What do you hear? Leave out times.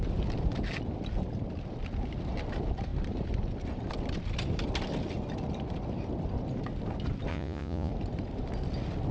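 Front of a blocky lava flow, its cooling crust cracking and loose chunks clinking and tumbling in scattered sharp clicks. Under them runs a steady wind rumble on the microphone.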